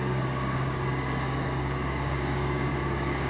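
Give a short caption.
Kubota DC70 Plus combine harvester's diesel engine running steadily, a constant low drone.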